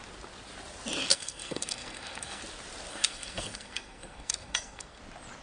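Irregular knocks and light clinks from a climber working up a tree trunk on climbing spurs and a flipline: spikes striking the bark and metal hardware clinking. Two sharper knocks stand out, about a second in and about two and a half seconds in.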